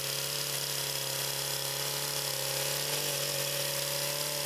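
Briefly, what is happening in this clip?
Two-stroke chainsaw ripping a log lengthwise, running steadily under load.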